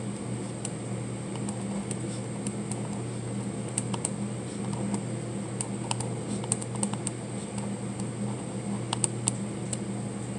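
A quiet room with a steady low hum and scattered light clicks, which come in small bunches a little way in, around the middle, and near the end.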